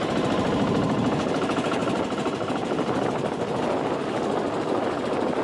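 Small wooden fishing boat's engine running steadily under way, with a rapid, even knocking beat.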